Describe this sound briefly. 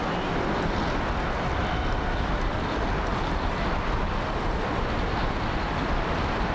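An Airbus A321neo's jet engines at takeoff thrust during the climb-out, giving a steady loud roar.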